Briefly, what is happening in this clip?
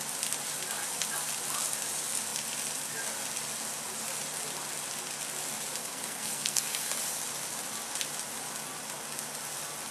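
Sweet shrimp heads sizzling on aluminium foil in a hot frying pan, a steady hiss with frequent small crackles and pops as the shells roast crisp.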